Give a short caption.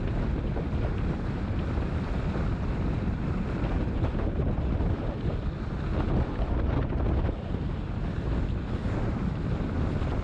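Wind buffeting the microphone of a camera on a mountain bike being ridden: a steady, heavy low rumble that never lets up.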